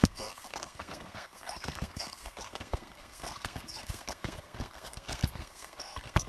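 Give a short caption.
Ski touring steps up a snow track: skis sliding and crunching in the snow, with irregular knocks from the bindings and pole plants, a few much louder than the rest. A faint steady thin whine runs underneath.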